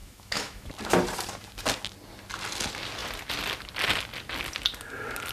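Clear plastic bags holding sprues of injection-moulded kit parts crinkling and rustling as they are handled, in irregular bouts.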